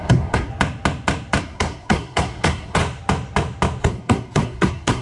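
Claw hammer driving a nail into wooden chair rail molding with a rapid, even run of light taps, about four a second.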